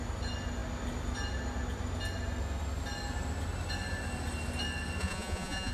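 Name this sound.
diesel locomotive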